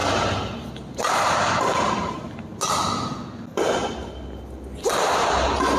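Badminton rackets, one an Apacs Satelite 88 strung at 29 lbs, striking a shuttlecock back and forth in a rally. Five or six sharp cracks come about a second apart, each echoing briefly in the hall.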